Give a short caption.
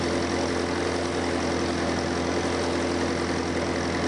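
1963 Lincoln SA-200 Pipeliner engine-driven welder running steadily in high range while a 7024 rod burns, with the crackle of the welding arc over the engine.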